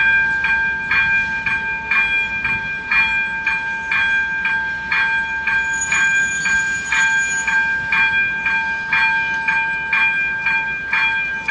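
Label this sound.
crossing bell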